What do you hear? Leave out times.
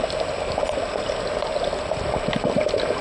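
Underwater sound picked up by a camera held under the water: a steady muffled water noise with many sharp clicks and pops scattered through it.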